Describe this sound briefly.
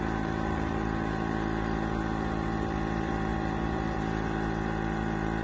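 Vacuum pump of a lab film coater's vacuum chuck running with a steady hum.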